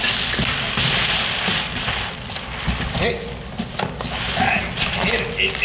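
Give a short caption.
A cardboard box being opened and unpacked: flaps pulled open and plastic wrapping rustling and crinkling.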